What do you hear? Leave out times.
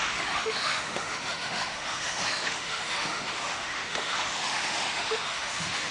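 Radio-controlled 4WD off-road buggies racing on a dirt track: a continuous mix of high motor and drivetrain whines that rise and fall as the cars accelerate and brake, with tyres scrabbling over dirt.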